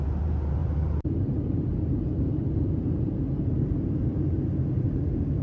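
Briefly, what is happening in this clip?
Airliner cabin noise in flight: a steady roar with a deep hum underneath.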